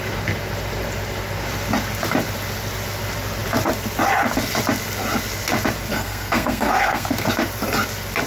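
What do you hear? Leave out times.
Chopped onions sizzling in hot oil in a frying pan, with a metal spoon scraping and clinking against the pan as they are stirred.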